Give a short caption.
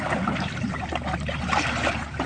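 Shallow pond water sloshing and trickling, with small splashes, as someone wades through it catching fish.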